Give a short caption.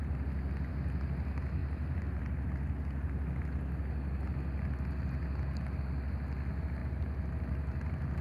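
Steady rain falling, with a low, steady engine drone underneath from a tugboat out on the river towing a log boom.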